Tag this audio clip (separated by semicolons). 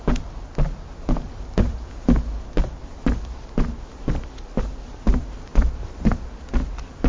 floor; bridge